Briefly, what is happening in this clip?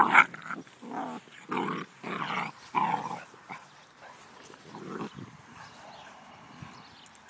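Vizsla puppies play-fighting.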